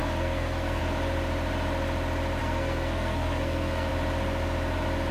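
John Deere 35G mini excavator's diesel engine idling steadily.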